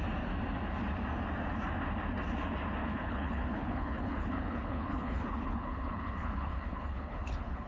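A freight train rumbling as it moves away, the sound slowly fading, with faint high chirps repeating above it.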